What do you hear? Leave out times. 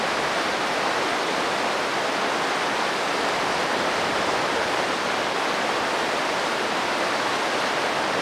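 Whitewater mountain creek running high over boulders: a steady, unbroken rush of water.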